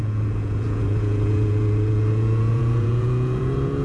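Honda CBR954RR Fireblade's inline-four engine running steadily as the sportbike is ridden, its note rising slowly from about a second in as it accelerates gently, with wind rush underneath.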